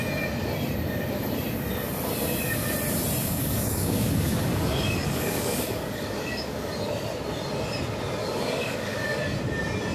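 Double-stack intermodal freight cars rolling past: a steady rumble of steel wheels on the rails, with faint high wheel squeals coming and going. The sound eases slightly in the second half as the last cars go by.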